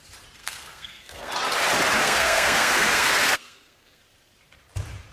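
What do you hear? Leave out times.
Table tennis play in a hall: a thud and a few sharp ball hits.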